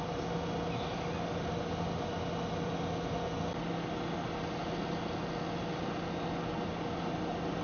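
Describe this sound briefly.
Steady mechanical hum.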